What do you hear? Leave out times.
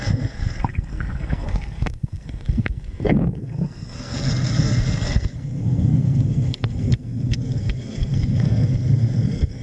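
Underwater water noise picked up by a camera held below the surface: a steady low rumble.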